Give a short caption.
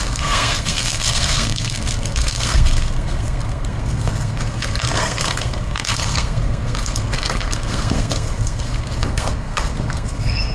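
Packaging being handled: cardboard flaps and paper leaflets rustling, with scattered light clicks.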